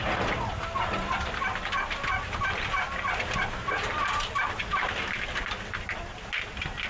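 Quails chirping with many short, high peeps, mixed with light ticks and one sharp tap about six and a half seconds in.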